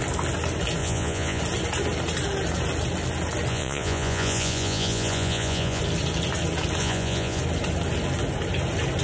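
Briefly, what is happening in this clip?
Bacon frying in a pan: a steady sizzle with small crackles throughout.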